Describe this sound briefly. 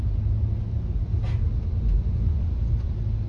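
Steady low rumble of a road vehicle on the move, engine and road noise together.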